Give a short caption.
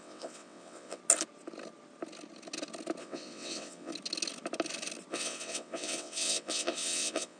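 Charcoal pencil and a paper blending stump scratching and rubbing on drawing paper in many short, uneven strokes.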